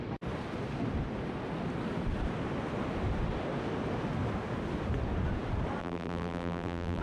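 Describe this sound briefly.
Rushing whitewater of river rapids, a steady noisy rush of water with wind buffeting the microphone.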